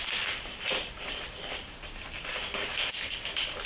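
Light rustling with a few small clicks and taps as hands tie hemp twine and a paper tag onto a package. One sharper, higher click comes about three seconds in.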